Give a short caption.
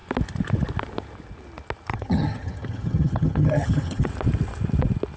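Scattered sharp clicks and knocks and crackling dry grass as a trapped otter is hauled out of the pond edge in its trap, with brief low muttering.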